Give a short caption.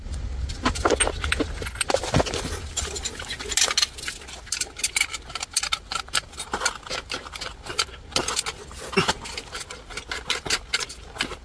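Irregular light clicks, clinks and small knocks, scattered unevenly and without any steady rhythm, typical of hand work with tools and small metal parts.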